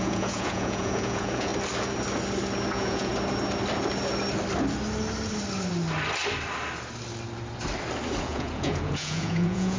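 Rear-loader garbage truck compacting bulk trash: the diesel engine is held at raised revs to drive the hydraulic packer, with a high hydraulic whine, over cracking and crunching of the load. The revs fall away about halfway through and climb again near the end as the packer cycle continues.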